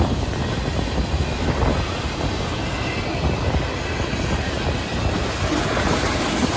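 Freight train cars rolling past at a grade crossing: a steady rumble of wheels on rail, mixed with strong wind buffeting the microphone.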